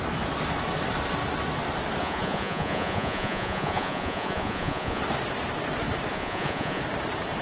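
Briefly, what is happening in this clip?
Freight train running on the rails as it moves off into the distance.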